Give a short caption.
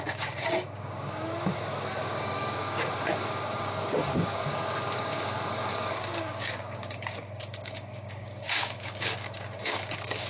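Foil trading-card packs crinkling and clicking as they are handled and set down on a stack, with several sharp crackles.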